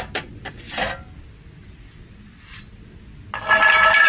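Metal filling knife scraping body filler onto a mixing board: a few short scrapes and light taps in the first second, then a longer, harsh scrape about three and a half seconds in, the loudest sound.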